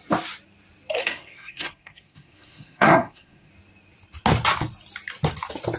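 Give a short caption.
Hand mixing wet grated raw potato mass in a plastic tub.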